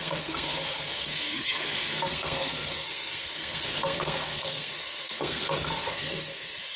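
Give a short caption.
Cubed tinda frying with a steady sizzle in onion-tomato masala in an aluminium pot, stirred with a plastic slotted spatula that scrapes and knocks against the pot now and then.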